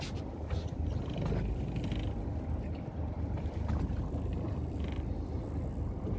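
Steady low rumble of wind and water noise on a small fishing boat at sea, with a few faint short ticks.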